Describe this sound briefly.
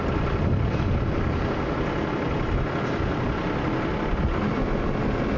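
Cummins ISX diesel engine of a Kenworth T800 crane truck running steadily at a constant speed. It is driving the Altec crane's hydraulics as the boom is raised.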